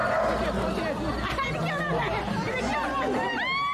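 Several people talking over one another, with a dog barking. A long held note begins near the end.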